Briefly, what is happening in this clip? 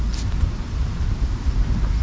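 Wind rumbling on the microphone, with scattered light clicks of footsteps on a tarmac path.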